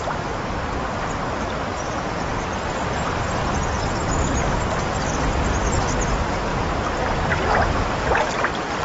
Montargil, Ponte de Sor Municipality, Portugal - pond and fliyng birds
small pond, water rustling, flyby birds and crickets, Foros do Mocho, Montargil, mono, rode NTG3 shotgun, Fostex FR2 LE